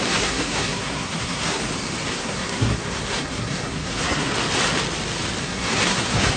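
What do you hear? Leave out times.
Storm-force wind and heavy rain in gusts, the wind swelling and easing, with a couple of low thumps of wind buffeting the microphone.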